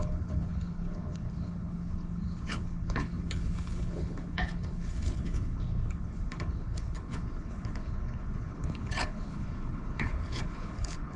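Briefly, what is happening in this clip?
Scattered metallic clinks and scrapes of a pry bar worked against a brake caliper and its pads, levering to push the caliper pistons back.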